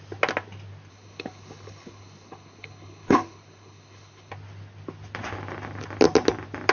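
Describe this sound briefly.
Hands handling plasticine on a modelling board: scattered taps and knocks.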